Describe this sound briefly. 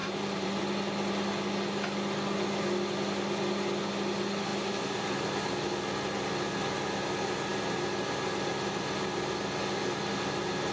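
Metal lathe running steadily, turning a piece of 100 mm round stock and cutting across its face to true it up.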